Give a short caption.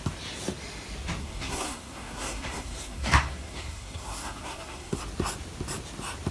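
Pencil sketching on paper.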